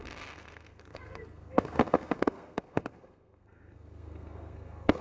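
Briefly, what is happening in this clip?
Aerial firework shells bursting.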